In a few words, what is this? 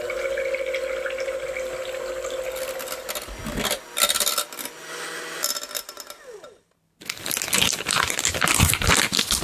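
hand mixer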